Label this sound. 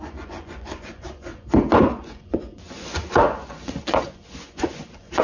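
knife chopping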